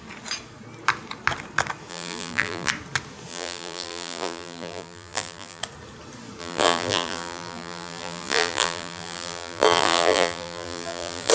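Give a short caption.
Metal spoon and fork clinking and scraping against ceramic bowl and baking dish as mascarpone cream is spread and ladyfingers are dipped in espresso; scattered sharp clinks with quiet gaps between.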